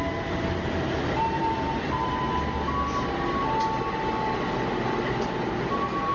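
GE CC206 diesel-electric locomotive running as it rolls slowly past at close range, hauling passenger coaches. A steady low rumble with a few light clicks from the running gear.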